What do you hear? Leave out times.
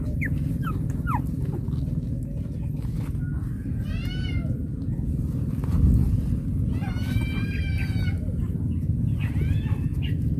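Newborn puppies whimpering.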